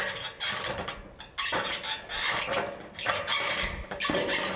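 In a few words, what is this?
tin snips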